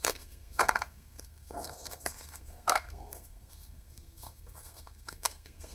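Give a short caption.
Game cards being handled, sorted and dropped into a card holder's bins.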